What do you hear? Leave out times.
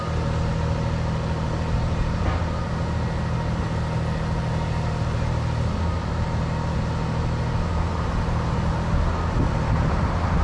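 Diesel engine of a Cat 303.5 mini excavator running steadily.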